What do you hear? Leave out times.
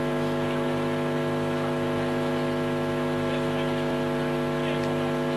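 Steady electrical mains hum: an unchanging buzz made of many evenly spaced overtones, with no crowd or performance sounds to be heard.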